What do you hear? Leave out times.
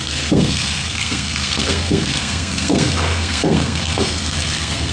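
A wooden spatula stirring and pressing a potato-and-pea filling in a non-stick frying pan.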